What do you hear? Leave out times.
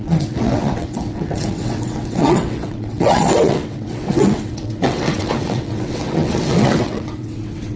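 Off-camera rustling and handling noises: a string of irregular rasps and scrapes.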